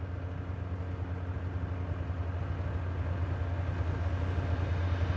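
Two-stroke snowmobile engine running with a steady, low, pulsing hum that grows gradually louder as a sled approaches across the snow.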